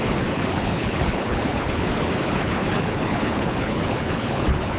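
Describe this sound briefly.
Whitewater river rapids rushing steadily, heard close from a kayak on the water.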